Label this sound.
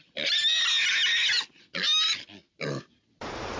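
pig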